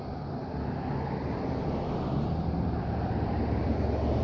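Distant Durango & Silverton K-28 narrow-gauge steam locomotive working, a low rumble of exhaust that grows steadily louder, with some wind on the microphone.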